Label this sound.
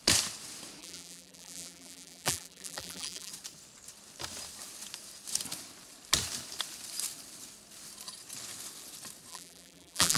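heather cutting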